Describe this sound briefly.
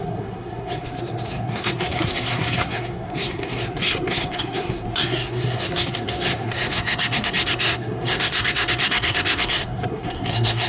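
Hand sanding of the epoxy coat on a glittered stainless steel tumbler with a sanding pad: rapid, irregular back-and-forth rubbing strokes.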